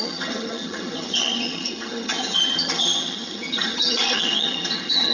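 Table tennis rally: the ball clicks sharply off bats and table several times, with short, high-pitched squeaks of sports shoes on the hall floor, over a steady hall hum.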